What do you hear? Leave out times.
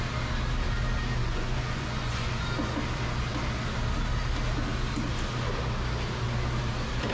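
Steady low mechanical hum of workshop equipment, with a few sharp clicks of plastic door connectors and clips being handled.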